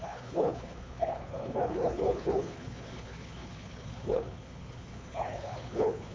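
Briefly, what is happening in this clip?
Vehicle engine idling steadily.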